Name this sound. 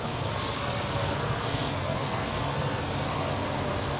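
diesel locomotive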